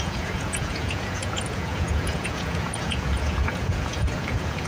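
Cat eating wet paté from a bowl: faint, steady chewing with small wet clicks and smacks. A few dull low thumps come through, the loudest near the end.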